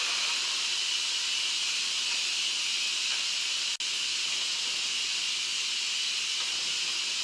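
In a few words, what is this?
pressure cooker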